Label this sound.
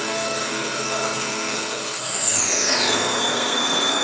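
CNC mill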